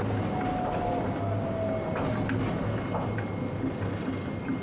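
Running noise heard inside a Toyohashi Railway T1000 low-floor tram on street track: a steady rumble from the wheels and running gear, with scattered clicks and knocks. A faint whine slowly falls in pitch over the first two seconds.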